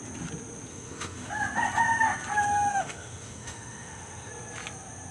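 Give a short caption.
Roosters crowing: two long, held crows.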